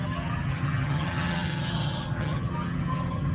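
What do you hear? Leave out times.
Several off-road vehicle engines revving over a heavy low rumble, their pitch rising and falling as they speed up and slow down.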